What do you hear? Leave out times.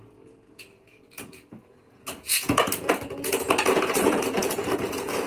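Plastic-and-metal Beyblade spinning tops whirring and clashing in a plastic stadium.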